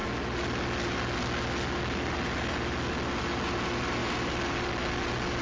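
Tractor engine running steadily under load while driving the mower, loud and close from the driver's seat.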